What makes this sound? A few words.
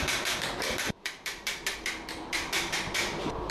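clicking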